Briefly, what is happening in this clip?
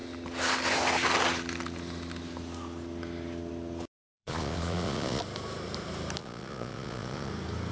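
A motor vehicle's engine running steadily.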